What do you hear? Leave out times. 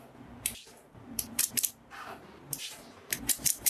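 Small magnetic balls clicking sharply against each other, one after another at irregular intervals, as they are snapped into place.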